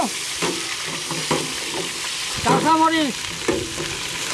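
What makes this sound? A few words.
frying onions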